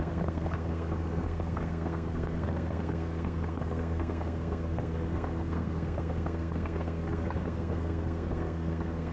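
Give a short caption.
Cessna 172's piston engine and propeller droning steadily, heard from inside the cabin in flight.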